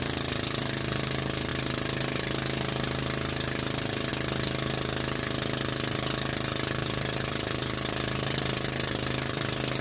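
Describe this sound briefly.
Tow boat's engine running at a steady speed, one unchanging low hum, over a constant rush of wind and water spray.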